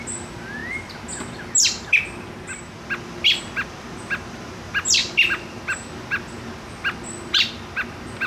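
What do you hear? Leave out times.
Fledgling American Robin begging.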